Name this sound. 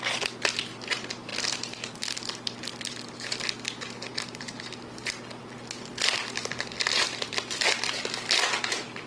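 card pack wrapper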